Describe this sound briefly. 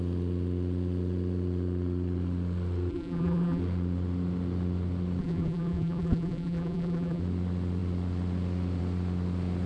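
Super Decathlon's four-cylinder Lycoming engine and propeller running at steady power, a constant even drone heard from inside the cockpit.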